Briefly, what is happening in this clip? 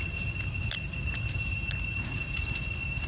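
Scattered light crackles and rustles of dry leaf litter as macaques shift about.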